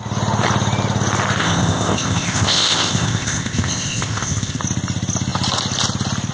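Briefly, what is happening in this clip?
Motorcycle engine running at a steady pitch.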